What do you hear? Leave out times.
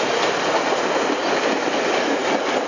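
GO Transit Bombardier Bi-Level commuter coaches rolling past close by: a steady rumble of steel wheels on rail, with clicking as the wheels cross rail joints.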